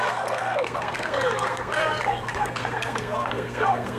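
Several men's voices shouting and calling out over one another, football players on the sideline.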